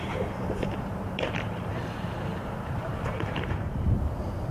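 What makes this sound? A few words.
softball mitt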